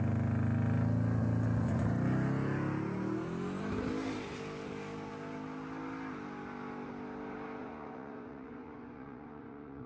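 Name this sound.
truck engine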